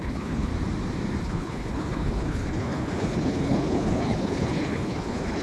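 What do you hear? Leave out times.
Ocean surf breaking and washing up a sandy beach, with wind buffeting the microphone.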